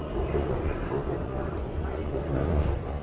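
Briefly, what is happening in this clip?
BTS Skytrain electric train running along the Silom Line.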